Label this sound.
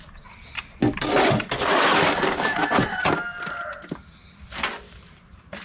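wood ash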